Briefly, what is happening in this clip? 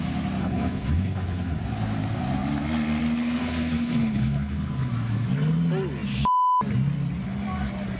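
Car engines running and revving in repeated rising and falling sweeps.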